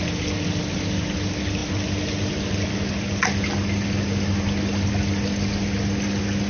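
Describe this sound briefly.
Steady running, trickling water in a koi pond, with a low steady hum beneath it. A single sharp click comes late on.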